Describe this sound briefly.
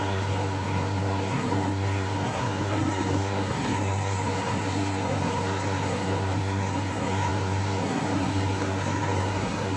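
Diesel engines of parked seismic vibrator trucks idling: a steady low drone with a constant higher whine.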